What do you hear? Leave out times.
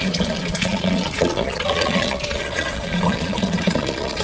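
A metal ladle stirring and scooping a cold drink in a steel pot: liquid sloshing and pouring back from the ladle, with occasional clinks of metal on metal.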